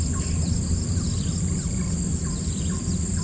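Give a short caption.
Steady high-pitched insect chorus with a pulsing trill beneath it and scattered short bird chirps, over a steady low rumble.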